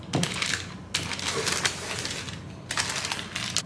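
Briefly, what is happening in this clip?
Wooden rolling pin pressing and rolling pie-crust dough between sheets of baking paper: the paper crinkles and rustles with each of many repeated strokes.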